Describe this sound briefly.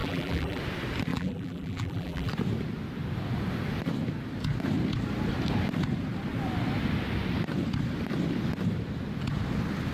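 Aerial fireworks display: shells bursting overhead with frequent sharp bangs and crackles at irregular intervals, over a steady low rumble.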